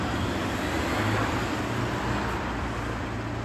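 Road traffic: a car driving past on the street, its tyre and engine noise loudest at the start and slowly fading away.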